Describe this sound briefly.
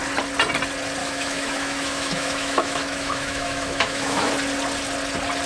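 Seawater pouring and splashing into a fishing boat's live-fish well, over a steady motor hum.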